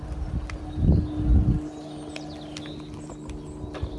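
A low rumbling thump on the microphone about a second in, then faint outdoor background with a few thin, high bird chirps.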